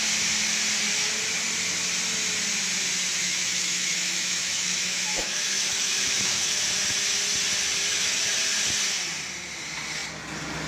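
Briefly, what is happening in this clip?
Borewell drilling rig and its air compressor running steadily.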